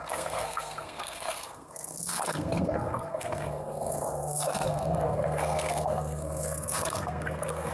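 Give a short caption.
Paddle strokes in lake water from a kneeling stand-up paddleboarder.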